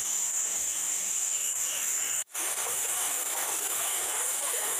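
Tropical forest ambience: a steady high-pitched insect drone over a constant rush of river water. The sound cuts out for an instant about halfway through.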